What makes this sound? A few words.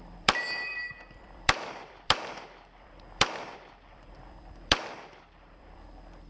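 pistol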